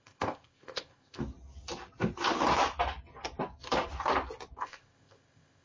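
Sheets of cardstock and a score tape sheet being handled and slid across a cutting mat: a string of short paper rustles and scrapes, loudest about two and a half seconds in, stopping about four and a half seconds in.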